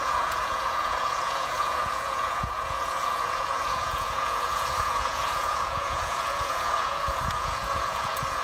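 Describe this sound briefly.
Remote-control fishing boat's motor running with a steady whine, with wind buffeting the microphone in low gusts.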